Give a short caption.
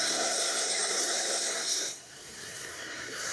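A bench grinder's wire wheel spinning with a steel brake caliper piston from a Mercedes W123 pressed against it, scouring rust and dirt off its surface.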